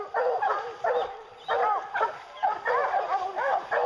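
A pack of English hounds baying as they run a bear, several dogs' calls overlapping, thickening to an almost unbroken chorus about halfway in.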